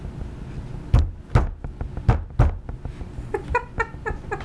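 Several sharp thumps a little over a second in, then short bursts of a woman laughing near the end.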